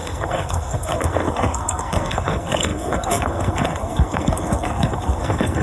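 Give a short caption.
Hoofbeats of two saddled horses walking on a soft dirt arena: a faint, uneven patter of clicks.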